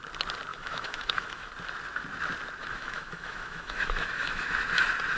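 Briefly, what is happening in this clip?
Raindrops pattering on a moving camera's housing over the steady hiss of tyres on a wet road.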